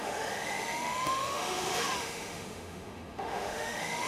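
Electric stand mixer running at low speed with a dough hook, kneading a stiff shortcrust dough of flour, butter and egg yolks. Its motor whine rises and then falls in pitch, and the sound grows louder again about three and a half seconds in.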